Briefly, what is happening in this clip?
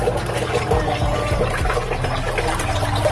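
Running water trickling and splashing steadily, with a faint low hum beneath.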